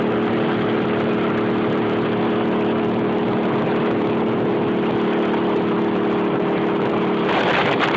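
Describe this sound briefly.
Cruiser motorcycle engine running steadily at highway cruising speed, with wind rushing over the microphone.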